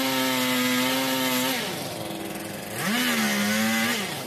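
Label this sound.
chainsaw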